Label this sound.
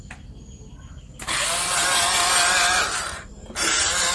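RC truck motor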